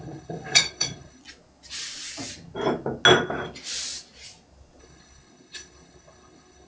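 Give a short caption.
Bolesławiec stoneware pottery clinking and knocking as pieces are set down and moved on wooden shelves and a wooden table, with two short scrapes.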